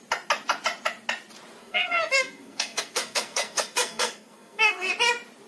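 Indian ringneck parakeet vocalizing in bursts of short, rapid squawks and chattering syllables, with a short rising whistle near the end.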